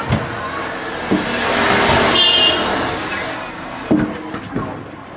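Street traffic passing, swelling and fading, with a brief horn toot near the middle. Over it come several sharp knocks of a rolling pin on a wooden dough board.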